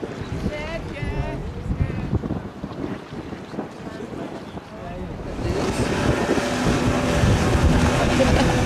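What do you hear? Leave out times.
Wind on the microphone over river ambience.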